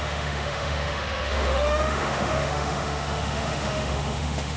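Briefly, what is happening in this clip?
Heavy diesel engines of a bulldozer and dump truck running at work, the engine note rising and falling several times.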